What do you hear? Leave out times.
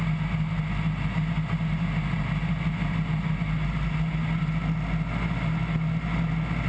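Light aircraft's piston engine and propeller droning steadily, heard from inside the cockpit, with no change in pitch or power.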